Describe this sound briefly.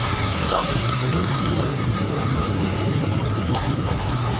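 Steady road traffic and vehicle engine noise with indistinct voices mixed in.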